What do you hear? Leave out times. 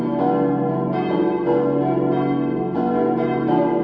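Full peal of four 1922 cast-steel church bells, tuned B, D, E and F-sharp, swinging and striking in an irregular overlapping sequence, their ringing continuous. The tuning is unfavourable according to the uploader: the low B bell stands out, and the D bell's clapper strikes mostly on one side only.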